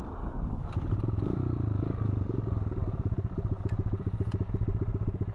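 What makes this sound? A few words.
motorcycle engine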